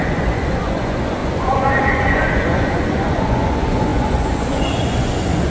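High-pitched voices calling out, once at the start and again about one and a half seconds in, over a steady low rumble of traffic and crowd noise.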